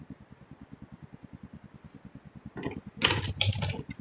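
Typing on a computer keyboard: a quick run of keystrokes beginning just under three seconds in, after a near-silent start.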